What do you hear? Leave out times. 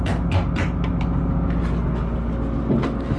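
A vehicle engine idles with a steady low hum, with a run of short knocks and footfalls over it as someone steps about and climbs out of the fire truck's compartment.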